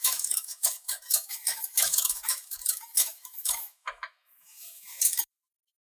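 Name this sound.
whisk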